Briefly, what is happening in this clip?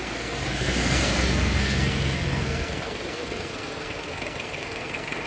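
Street traffic on wet asphalt.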